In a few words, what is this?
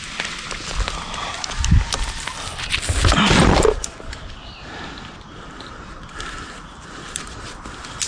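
chainsaw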